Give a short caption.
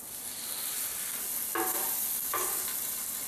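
Cubes of Japanese A5 Wagyu steak sizzling on a hot diamond-coated electric grill pan as they go down.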